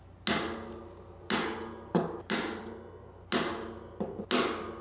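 Adjustable torque driver clicking over at its set torque on 6-bolt disc brake rotor bolts: five sharp clicks about a second apart, each with a short metallic ring, and two fainter clicks between them.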